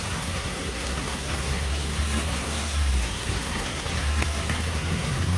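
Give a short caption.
Steady rain falling, with a low rumble underneath throughout.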